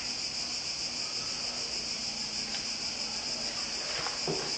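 Cicadas buzzing steadily: a high, even, continuous drone.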